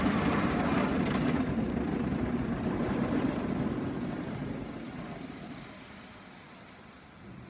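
Mark VII ChoiceWash XT rollover car wash spraying rinse water over the car, heard from inside the cabin: a loud, steady rushing of water over a low machine hum. The spray thins about one and a half seconds in, and the whole sound fades away over the last few seconds as the gantry moves off.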